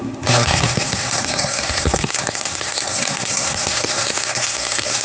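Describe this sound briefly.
Shielded metal arc (stick) welding on steel bar.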